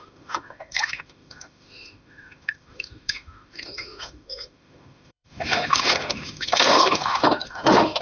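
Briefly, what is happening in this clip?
Raw potato being sliced on the slicing blade of a flat steel grater held over a tub of water, a run of rapid rasping strokes with the slices dropping into the water.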